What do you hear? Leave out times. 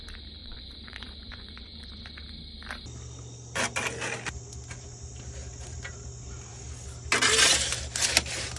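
Crickets chirping steadily, with scattered clicks, taps and scrapes from handling the food and the metal pizza peel.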